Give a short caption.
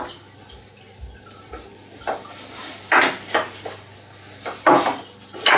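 Parts of an ice chisel, a wooden handle and a steel shaft, knocking and clinking against each other and the table as they are packed into a fabric carry case, with rustling of the case.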